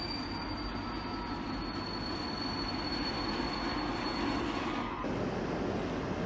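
Train rolling through the station with a steady high wheel squeal over the rumble of its wheels. About five seconds in the squeal cuts off, leaving a steady low rumble.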